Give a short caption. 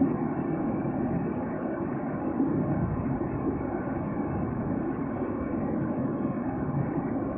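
Heavy hailstorm: a loud, steady roar of hailstones and rain pelting the ground, with a few sharper hits standing out here and there.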